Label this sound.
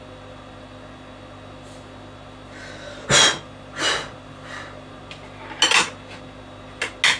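breathing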